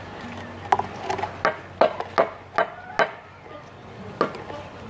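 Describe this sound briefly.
A paintbrush being worked against a concrete flower pot and a plastic paint bowl: about a dozen sharp taps in irregular clusters.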